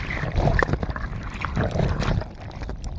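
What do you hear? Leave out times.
Churning water and bubbles heard through a camera held underwater by a person going down a natural river waterslide.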